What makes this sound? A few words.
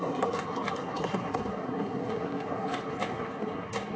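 train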